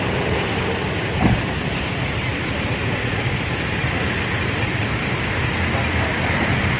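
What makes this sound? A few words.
traffic noise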